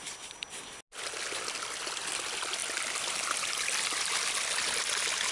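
Meltwater running down a narrow channel in glacier snow: a steady trickling rush that starts abruptly about half a second in and cuts off near the end. Before it, faint footsteps in snow.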